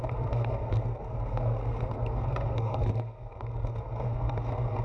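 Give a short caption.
Bicycle rolling fast along a concrete sidewalk, heard through a handlebar-mounted GoPro: a steady low rumble and wind noise, with frequent small knocks from bumps and joints in the pavement.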